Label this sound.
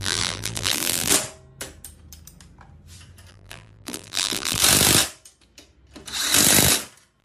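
power drill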